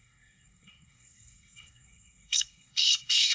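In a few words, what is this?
francolin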